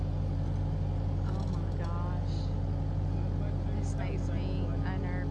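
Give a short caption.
Takeuchi TL8 compact track loader's diesel engine running steadily while it carries a load.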